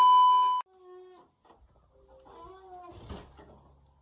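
A TV test-tone beep: one loud, steady high tone lasting under a second, heard with a colour-bar screen effect. Faint indistinct sounds follow it.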